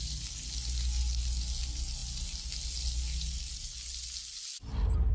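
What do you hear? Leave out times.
Vegetables sizzling and frying in a hot wok: a steady hiss over a low rumble.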